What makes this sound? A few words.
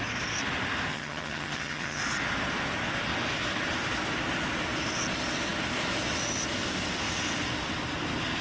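engine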